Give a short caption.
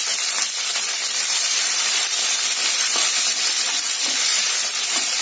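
Chopped tomatoes, onion, ginger, garlic and green chillies sizzling in hot oil in a kadai: a steady frying hiss, with a few faint clicks.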